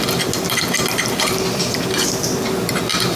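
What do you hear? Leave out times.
Metal fork cutting through smoked chuck roast, its edge repeatedly clicking and scraping against a ceramic dinner plate in many short, irregular clinks.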